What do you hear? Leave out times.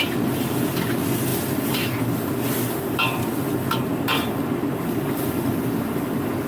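Metal spatula clinking and scraping against a wok while stir-frying, in short spells of a few strokes, over a steady low hum.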